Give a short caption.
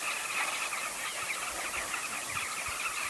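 A steady, dense chorus of rapid high chirps from many small animals.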